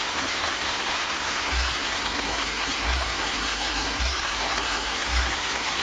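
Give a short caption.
Small waterfall spilling over a stone ledge into a pool: a steady, unbroken rush and splash of falling water.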